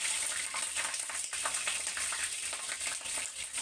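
Tempering spices (panch phoron seeds, curry leaves and chillies) sizzling and crackling in hot mustard oil in a kadhai, stirred with a metal slotted spoon: the tadka being fried before the masala goes in.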